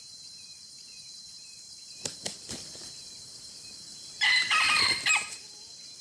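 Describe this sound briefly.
Chickens calling.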